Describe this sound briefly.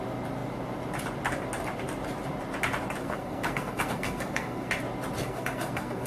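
Typing on the Amiga 500's built-in keyboard: irregular runs of keystroke clicks as a chat message is typed out, over a steady low hum.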